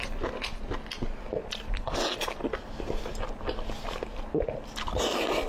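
Close-miked wet chewing and biting of broth-soaked oden pieces: a dense run of short, moist mouth clicks, with two longer, louder bursts about one and a half seconds in and near the end.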